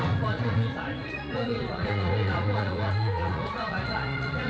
Bali, New Taipei City - at the seaside park
New Taipei City, Taiwan, 1 July 2012, ~17:00